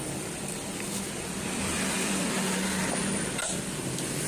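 Steady low hum of background vehicle noise, swelling a little a couple of seconds in, with one sharp click about three and a half seconds in.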